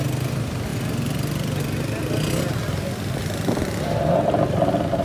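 Motorbike engines running in busy street traffic, a steady low rumble, with a higher engine note joining about four seconds in.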